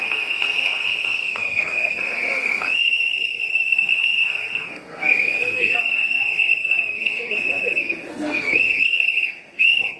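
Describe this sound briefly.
Shrill, loud whistling tone from the public-address system, most likely microphone feedback.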